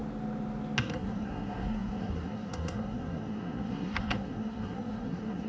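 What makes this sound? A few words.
computer keyboard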